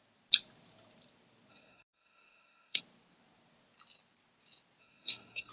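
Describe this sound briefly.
Sounds of someone eating rice and fish curry with the fingers.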